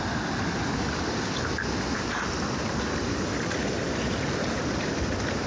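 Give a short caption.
Steady rush of river water pouring over a weir and running through shallow, stony riffles, with a few brief sharp sounds now and then.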